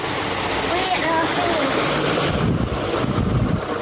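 Steady rushing noise on the phone's microphone, with faint voices about a second in.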